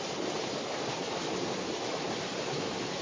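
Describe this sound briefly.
Rushing stream water: a steady wash of noise.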